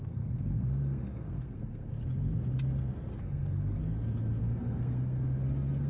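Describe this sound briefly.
Car engine pulling away and picking up speed.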